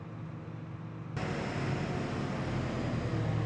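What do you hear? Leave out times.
A steady mechanical hum with a low droning pitch.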